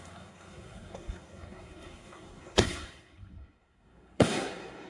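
Aerial consumer firework launching from the ground with a sharp pop about three seconds in, then bursting with a louder bang about a second and a half later, followed by a hiss that fades over about a second.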